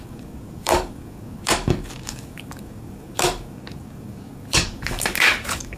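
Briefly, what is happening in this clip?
Thick white school-glue slime squeezed, pressed and stretched by hand, giving irregular sharp pops and clicks as air pockets in it burst.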